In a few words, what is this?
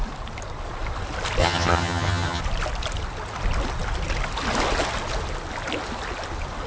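river water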